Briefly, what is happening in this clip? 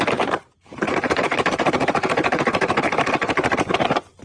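Peeled apple slices handled and dropped into a plastic food container, with scattered thunks and clicks.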